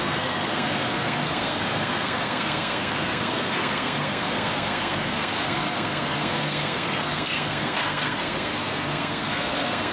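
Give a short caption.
Stainless steel tube mills running: a loud, steady mechanical din over a low hum.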